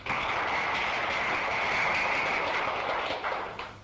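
Hall audience applauding: dense, even clapping that starts abruptly just after the start, holds steady, then dies away near the end.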